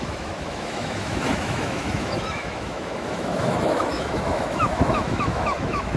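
Waves splashing and washing over a low stone jetty, with wind buffeting the microphone. Near the end, a gull calls in a quick run of short, falling notes.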